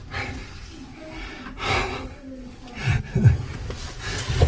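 A caver panting and breathing hard while squeezing through a tight cave passage, with scraping and low bumps of body and gear against the rock, busiest from about three seconds in.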